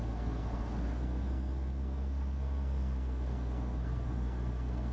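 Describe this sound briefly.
Cessna 150's piston engine and propeller heard from inside the cockpit, a steady drone at reduced power on final approach.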